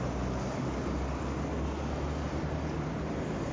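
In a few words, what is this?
traffic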